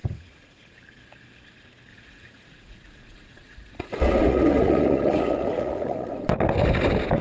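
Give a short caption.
Muffled splashing and bubbling of pool water heard from a GoPro held underwater.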